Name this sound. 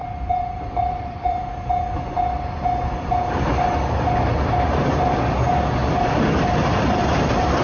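level crossing bell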